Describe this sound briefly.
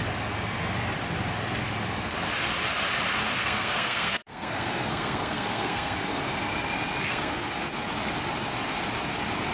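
Steady rumble of diesel engines from concrete mixer trucks and other heavy vehicles, with no distinct events.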